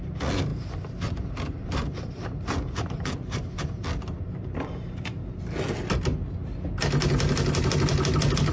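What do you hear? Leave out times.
1962 Royal Dart portable manual typewriter: a few scattered clicks as a sheet is fed in and the platen knob turned.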